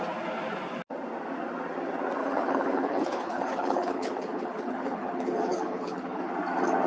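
Black Hawk firefighting helicopter flying overhead: steady rotor chop and engine noise, briefly cut out for an instant about half a second in.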